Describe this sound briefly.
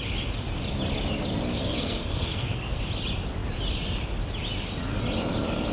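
Dawn chorus of many birds chirping and trilling together in woodland.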